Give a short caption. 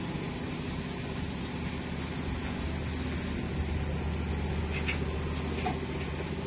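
Steady low drone of heavy diesel plant machinery running.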